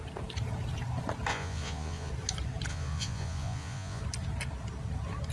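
Eating snails by sucking the meat out of their shells: a string of short, sharp mouth clicks and smacks, over a steady low rumble.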